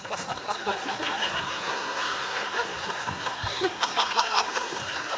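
Audience laughing lightly, scattered laughter from many people at once.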